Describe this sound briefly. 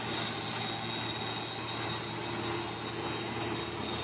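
New Holland 8060 combine harvester running and moving on its tracks, its engine and machinery making a loud steady din with a constant high-pitched whine over it.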